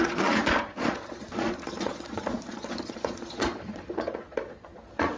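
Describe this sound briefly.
Sticky wet slime being stirred in a plastic cup by a toy slime-maker's hand-cranked mixer, a continuous squelching churn.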